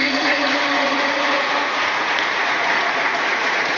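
An audience clapping and applauding steadily.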